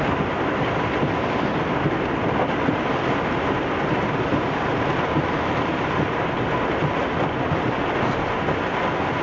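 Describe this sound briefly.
Torrential rain on a car's roof and windshield, heard from inside the cabin, mixed with the wash of tyres through deep floodwater; a dense, steady hiss with no breaks.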